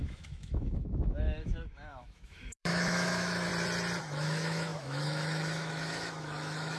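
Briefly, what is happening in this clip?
Lifted Toyota Land Cruiser 4x4 doing a burnout: the engine is held at high revs, its pitch stepping up and down as the spinning rear tyres grip and slip.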